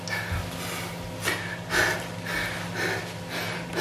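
A man breathing hard after a full-body workout: several short, audible breaths, about two a second in the second half, over a faint steady low hum.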